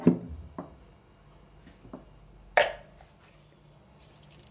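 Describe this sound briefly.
Scattered knocks and clatter from handling a blender's chopper attachment: the blade lifted out of the bowl and chunks of food dropped into the bowl, no motor running.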